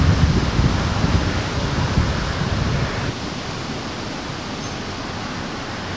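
Wind buffeting an old camcorder's built-in microphone over a steady hiss. The irregular low rumble drops away about three seconds in, leaving only the even hiss.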